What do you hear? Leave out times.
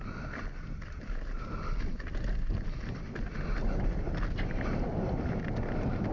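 Wind buffeting the microphone while an Upland Vanguard hardtail mountain bike descends a rocky trail at speed, its frame and chain rattling with many sharp knocks over the rocks.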